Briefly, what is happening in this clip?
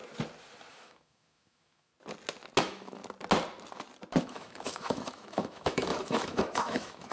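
Cardboard box of a Lego set being opened and its plastic bags of bricks handled: crinkling and rattling of loose bricks in the bags.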